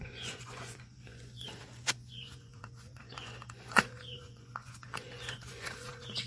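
Rubber dust cap being pressed and worked around onto a riding mower's front wheel hub: faint squeaks and two sharp clicks about one and a half and three and a half seconds in, over a low steady hum.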